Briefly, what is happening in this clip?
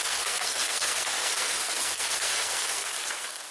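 Heavy rain falling as a steady hiss.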